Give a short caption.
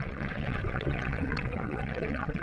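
A scuba diver breathing through a regulator underwater.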